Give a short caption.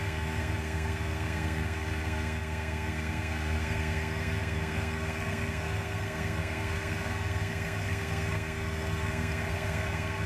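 A propeller aircraft's engine and propeller droning steadily at cruise power, with no change in pitch or level.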